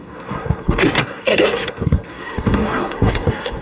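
Footsteps crunching through snow among conifer branches: several irregular crunches and rustles, a fraction of a second to a second apart.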